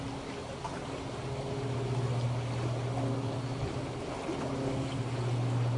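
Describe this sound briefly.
Sea waves washing on a beach in a steady hiss.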